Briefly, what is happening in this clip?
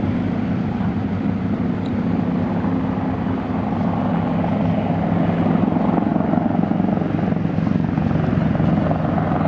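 Eurocopter Tigre attack helicopter flying a display pass overhead: a steady drone from its rotors and twin turboshaft engines.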